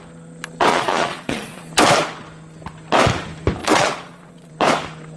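A semi-automatic pistol firing single shots at an uneven pace, about eight shots, each trailing off in a short echo.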